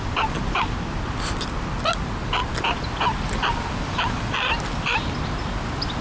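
Fledgling carrion crow calling with its beak wide open: a quick series of about a dozen short calls, roughly two a second, that stops a little after four and a half seconds in.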